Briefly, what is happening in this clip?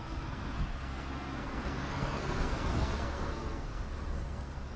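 Street traffic: a steady low engine rumble.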